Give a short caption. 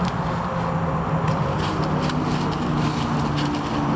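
Steady engine drone with a pitch that slowly drifts, from a motor not in view.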